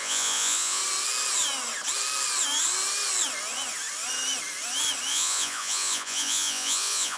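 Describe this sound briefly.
Scalextric slot car's small electric motor whining as its rear wheels spin against sandpaper, the pitch dipping and rising over and over as the tyres are lowered onto the paper and moved side to side, over a steady high hiss of rubber grinding on the abrasive. The tyres are being sanded flat to remove factory lathe ridges.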